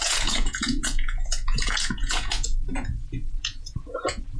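Foil wrapper of a Panini Donruss basketball card pack being torn open and crumpled by hand: a quick run of crinkling crackles, loudest in the first second, thinning out later.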